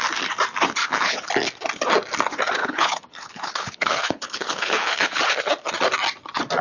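A small inflated latex modelling balloon (a white 260) being rubbed and twisted in the fingers as it is tied into a loop: scratchy rubbing of latex with many small clicks and crackles.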